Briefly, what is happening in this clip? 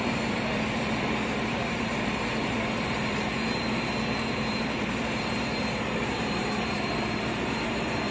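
Steady drone of airfield ground equipment running, such as the cargo loader beside the aircraft, with a constant hum.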